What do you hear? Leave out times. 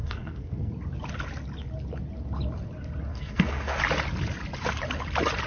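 A hooked fish thrashing and splashing at the water's surface on a long fishing-pole line, over a low steady rumble.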